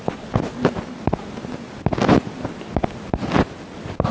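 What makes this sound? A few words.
screen taps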